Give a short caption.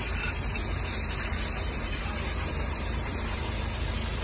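Compressed-air spray gun hissing steadily as it blasts a mist of cleaning fluid over an engine crankshaft.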